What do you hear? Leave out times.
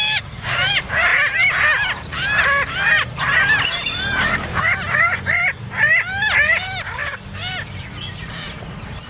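A koak-kaok bird (a friarbird), still untrained, calling over and over in short arched notes that rise and fall.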